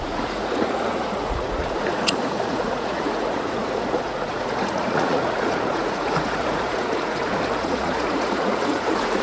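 Steady rush of water pouring through a spillway into the churning outflow below, with a single light click about two and a half seconds in.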